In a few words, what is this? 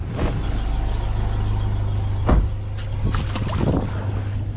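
boat engine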